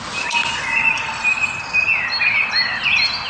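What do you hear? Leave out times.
Several songbirds singing in woodland, overlapping chirps, quick repeated high notes and short falling whistles, over a steady faint hiss. A few sharp clicks come in between, from small items being handled.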